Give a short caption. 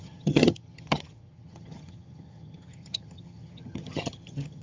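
A folding knife slicing packing tape on cardboard shipping boxes, with cardboard flaps scraping and the boxes being handled: irregular scrapes and sharp clicks and knocks.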